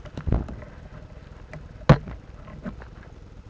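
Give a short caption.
Handling and wind rumble on a rifle-mounted camera as it is carried through brush.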